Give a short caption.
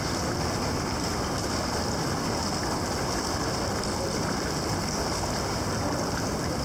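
Steady wash of indoor swimming pool ambience: water churning at the surface and along the overflow gutter, echoing in the hall.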